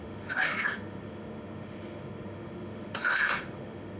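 A metal teaspoon scraping and clinking against a small glass dish of jam in two short bursts, about half a second in and again about three seconds in.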